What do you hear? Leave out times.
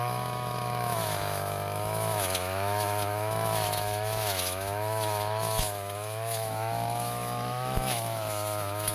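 Backpack brush cutter engine running hard, its pitch swinging up and down again and again as the Stamvick blade bites into thick grass and ferns. Scattered sharp ticks come from stalks and debris striking the blade.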